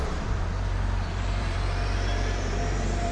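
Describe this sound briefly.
A heavy road vehicle's engine running steadily.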